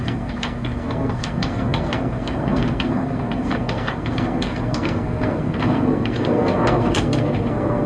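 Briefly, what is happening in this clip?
Hepco & Becker hand guard mounting hardware clicking and tapping against the motorcycle's handlebar clamp as it is fitted by hand: many small irregular clicks.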